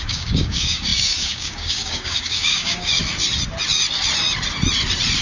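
A large flock of gulls calling, with many short, high calls overlapping without a break.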